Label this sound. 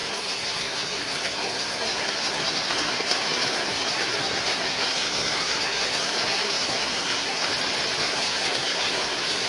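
rain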